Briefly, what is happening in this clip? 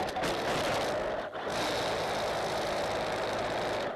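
Tamiya Hornet radio-controlled buggy driving, heard from a camera mounted on the car.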